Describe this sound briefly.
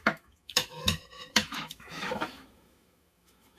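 Close-miked chewing of cheese tonkatsu curry rice.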